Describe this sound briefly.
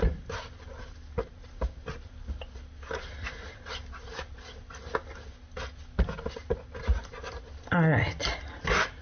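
Seitan dough of vital wheat gluten being kneaded, pressed and patted by hand on a wooden cutting board.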